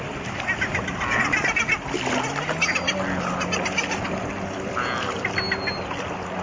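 Gulls calling in short bursts of rapid, harsh squawks, several times, over a low steady drone.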